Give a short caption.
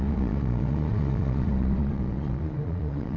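Cummins ISC inline-six diesel engine and ZF Ecomat automatic transmission of a 1999 NovaBus RTS transit bus, heard from inside the bus while driving. The engine note rises and falls repeatedly as the bus accelerates, shifts and slows, with a faint whine above it.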